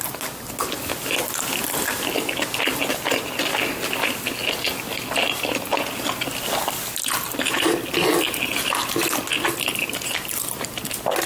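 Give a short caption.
Close-miked eating sounds: crunching and chewing of a crispy fried burrito coated in crushed chips, many small irregular crackles and mouth noises.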